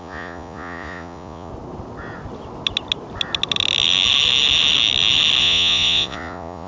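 Fishing reel's drag giving line as a hooked barbel pulls: a few clicks, then a steady buzz of about two and a half seconds that stops suddenly, then more single clicks. Steady wind noise on the microphone runs underneath.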